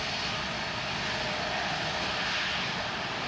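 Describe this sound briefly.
Boeing 787-8 Dreamliner's GEnx-1B turbofan engines running with a steady jet whine as the airliner taxis.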